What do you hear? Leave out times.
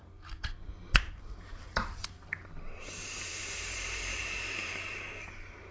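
Sub-ohm vape draws on a Joyetech eVic Primo mod with a rebuildable dripping atomizer fired at 105 watts on a 0.13-ohm coil.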